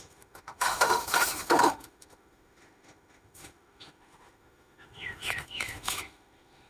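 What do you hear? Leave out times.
Knife and metal coring tool scraping and cutting pointed gourds while the seeds are hollowed out, with clicks of metal tapping a steel plate.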